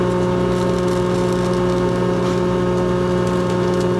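Steady, faint electrical hum: a fixed low buzz with several constant tones and no other sound.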